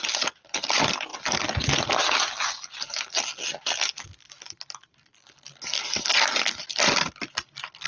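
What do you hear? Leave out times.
Baseball trading card pack wrappers being torn open and crinkled by hand, in a run of sharp crackles with two brief pauses.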